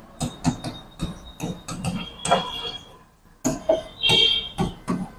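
Marker pen writing on a whiteboard: a string of faint short taps and scratches with brief high squeaks as the words are written.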